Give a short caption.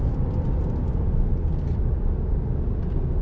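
Engine of a 2023 Chevrolet Colorado ZR2 (2.7-litre turbocharged four-cylinder) heard from inside the cab over a steady road and tyre rumble.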